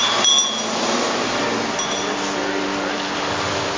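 Metallic clinking and rattling from a passing military cargo truck in the first half second, then steady tyre and traffic noise on a wet road.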